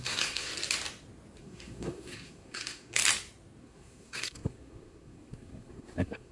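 Baking paper rustling and crinkling in several short bursts as it is handled, with the loudest about two and a half seconds in. A few light knocks of a plastic jug are mixed in.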